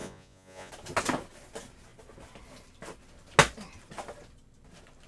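Cardboard box being opened by hand: a series of short scraping and tearing noises from tape and flaps, with one sharp snap about three and a half seconds in, the loudest.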